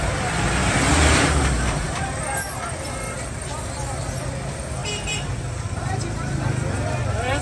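Street traffic: vehicle engines and road noise under a crowd's faint voices. A vehicle passes with a rise and fall of noise about a half to one and a half seconds in, and a brief sharp sound comes about two and a half seconds in.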